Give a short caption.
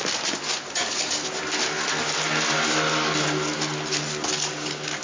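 Rough collie puppies scrambling on newspaper: the paper rustles and crinkles, with scattered scratches and taps.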